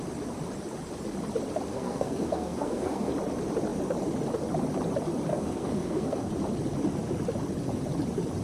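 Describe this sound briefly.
Steady bubbling, trickling water sound, even throughout.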